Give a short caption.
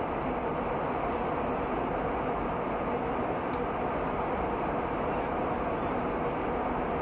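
Steady airliner cabin noise at cruise altitude: an even, constant rush of engines and airflow.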